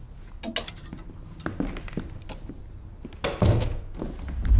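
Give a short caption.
Knocks and clicks of a closet door and things being handled.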